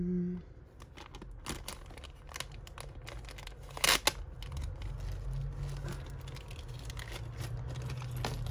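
Plastic packaging crinkling and tearing as small jewellery items are handled, in scattered crackles with two sharp, loud ones about halfway through. A brief low hum opens it.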